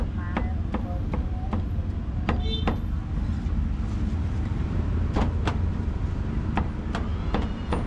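Steel meat cleaver chopping barbecued pork on a wooden chopping block. The knocks come in irregular clusters, a few at first, then a quicker run of chops near the end, over a steady low rumble.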